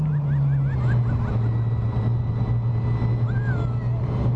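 Speedboat's big-block V8 engine, a 496, running at speed on the water: a steady drone that eases a little lower about a second in, over a rush of wind and water.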